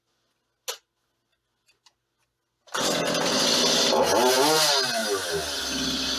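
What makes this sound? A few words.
chainsaw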